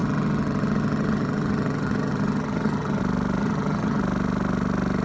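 Iwata portable electric air compressor's motor and piston pump running, pumping air into its small tank as pressure builds. A steady, even hum with a fast pulse.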